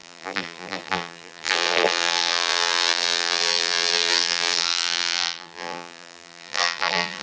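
Cordless power driver running on the headlight-mount fasteners in two long bursts: one of about three and a half seconds, and a second starting near the end. Between them come a few sharp clicks as the tool is set on the fastener.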